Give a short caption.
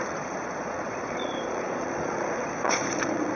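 A handful of sharp clicks over a faint, steady outdoor hiss.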